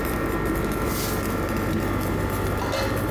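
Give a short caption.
Steady background hum with a faint high tone, broken by a few light clicks and knocks of a utensil against a wok of chicken in water.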